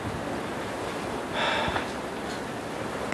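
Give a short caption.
Two short sniffs close to the microphone.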